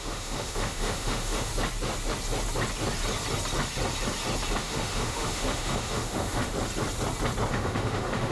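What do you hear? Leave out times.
Denver & Rio Grande Western K-36 No. 484, a narrow-gauge 2-8-2 steam locomotive, under way and heard close up from its running gear: steady steam hiss with a fast, even rhythm of beats.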